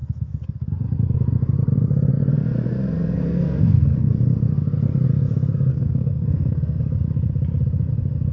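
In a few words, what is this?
motorcycle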